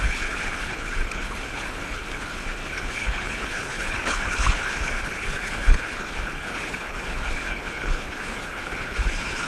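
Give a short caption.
Sea surf washing and splashing around a wading angler, with low thumps of wind buffeting the camera microphone.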